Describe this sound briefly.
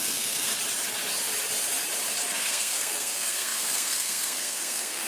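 A 1 kW fiber laser cutter cutting thin sheet steel.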